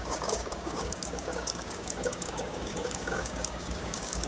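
Water being drained off, trickling and dribbling unevenly, with small clicks and taps scattered through.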